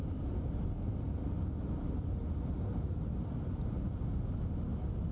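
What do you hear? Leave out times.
Steady low rumble of road and engine noise from a car driving along, heard from inside the car.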